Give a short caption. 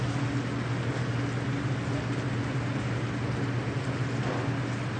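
Sliced potatoes and onions frying in butter in a pan on a portable gas burner, over a steady low hum.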